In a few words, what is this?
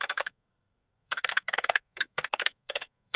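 keyboard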